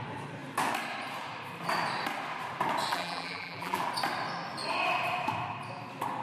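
A hard rubber handball smacking the wall and floor about five times during a rally, with sneakers squeaking sharply on the court floor in between; each hit rings briefly in the hall.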